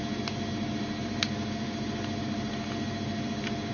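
Steady low room hum with a few faint plastic clicks, the clearest about one and a half seconds in, from handling the battery compartment of a small battery-powered bag sealer while AA batteries are fitted.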